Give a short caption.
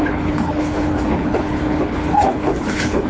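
Running sound of a JR 205 series 600 subseries electric motor car, whose traction motors have external cooling fans.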